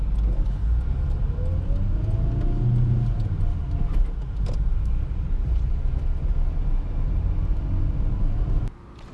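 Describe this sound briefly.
Car cabin sound while driving: heavy, steady low rumble of engine and road.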